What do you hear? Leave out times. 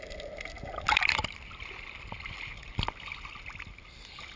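Muffled underwater sound recorded through a GoPro's waterproof housing: a steady low wash of water with scattered clicks.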